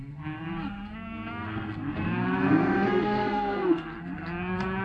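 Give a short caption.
A pen of freshly weaned Black Angus calves bawling, many long calls overlapping one after another without a break. They are bawling for their mothers and for milk after weaning.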